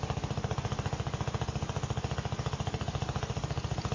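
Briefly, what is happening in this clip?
Small boat engine running steadily at cruising speed, a constant low, fast-pulsing drone with a steady hum above it.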